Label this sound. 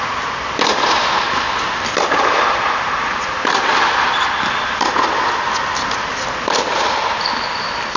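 tennis ball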